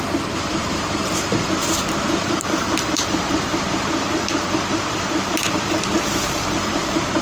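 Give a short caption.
A steady mechanical hum, like an electric fan or room cooler running, with a few faint clicks scattered through it.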